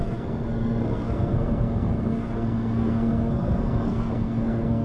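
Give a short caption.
Triumph Street Triple 765 RS's three-cylinder engine, through a Yoshimura exhaust, running at steady revs while cruising, with wind noise.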